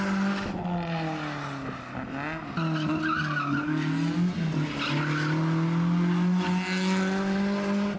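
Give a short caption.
Car drifting with tyres squealing, its engine held at high revs for long stretches, dropping off and climbing back up several times.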